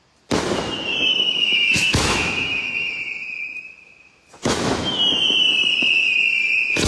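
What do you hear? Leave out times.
Daytime aerial fireworks: a dozen sharp shell bursts, each trailing off in a long echo.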